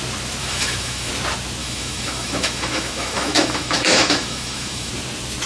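Razor blade scraping and prying at the plastic push rivets of a fan guard on a metal aquarium light fixture: faint scrapes and small clicks, with one sharp click about three and a half seconds in, the loudest, as a rivet pops loose.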